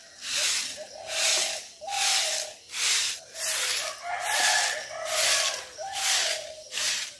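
A short, soft-bristled hand broom sweeping a bare dirt yard in steady strokes, a scratchy swish about three times every two seconds. A chicken calls in the background through the middle.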